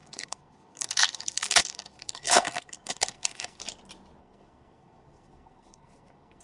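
Foil wrapper of a Panini Chronicles baseball card pack being torn open and crinkled by hand, in a string of short crackling bursts.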